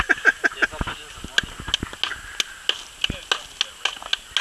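Hands slapping a ball of flatbread dough from palm to palm to flatten it: quicker, softer pats at first, then sharp slaps about three times a second.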